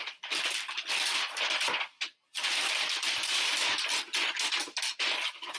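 A shipping mailer bag crinkling and rustling as a folded purse is pushed into it. The sound comes in two long spells with a short break about two seconds in.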